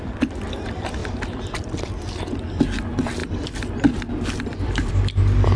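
Close-miked eating sounds: wet chewing and lip smacks, with a hand squishing oily rice and mutton curry on a plate, heard as many small wet clicks. A steady low hum comes in near the end.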